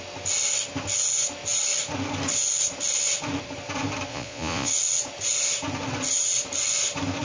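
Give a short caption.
Home-built pen plotter moving its pen back and forth across paper to fill in a solid area.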